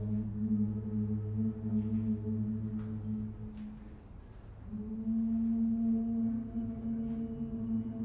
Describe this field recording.
singing in the Chromatico sculpture by lukas Kuhne